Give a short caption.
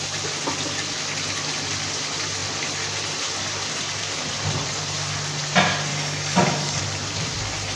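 Chicken pieces sizzling steadily as they fry in oil and masala in a metal kadai.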